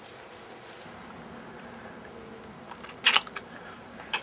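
Two people kissing: a few short, wet lip smacks a little past three seconds in and one more about a second later, over faint room tone.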